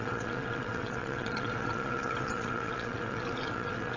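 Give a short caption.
Small liquid-circulation pump running steadily and pushing water through plastic tubing into a plastic tank, with water trickling and bubbling, scattered tiny crackles and a constant hum with steady whining tones. The pump is circulating water mixed with degassed fine bubbles.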